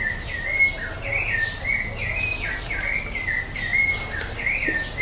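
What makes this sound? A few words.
bird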